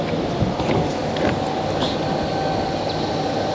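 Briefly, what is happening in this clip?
A boat's motor running steadily.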